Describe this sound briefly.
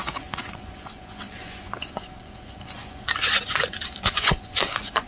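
Thin clear plastic packaging bag being crinkled and pulled open by hand, in several irregular bursts of crackling and tearing, with quieter handling of paper and a cardboard box in between.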